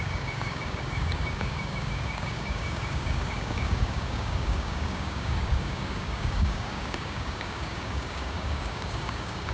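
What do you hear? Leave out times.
Steady rain falling on a pond's surface, an even hiss with a low rumble underneath.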